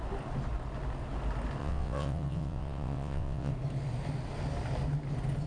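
Prague tram running along street track, heard from inside the front cab: a steady low rumble with a few faint clicks.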